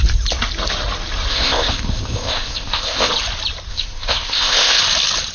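Asian elephant's trunk working in pond water: splashing and dripping with scattered clicks, then a louder hissing rush about four and a half seconds in as the trunk sucks water up.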